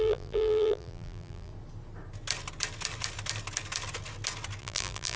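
A telephone ringing tone gives two short steady beeps in quick succession. About two seconds in, typewriter keys start clattering in an uneven run of about fifteen sharp strikes.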